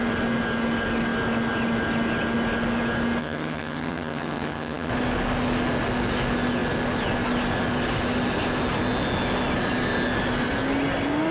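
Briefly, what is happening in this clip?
Electric motors and propellers of a Dynam Skybus (DC-3) RC model plane, heard from its onboard camera in flight: a steady motor whine over a rushing wind noise.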